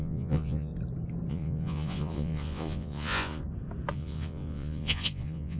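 Sharp clicks and knocks of pliers and tackle against the plastic kayak while a hook is worked out of a mahi-mahi's mouth, over a steady low rumble. A short hiss comes about three seconds in.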